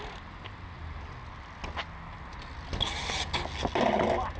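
BMX bike rolling on concrete, then a loud clatter about four seconds in as the rider bails and the bike drops onto the concrete.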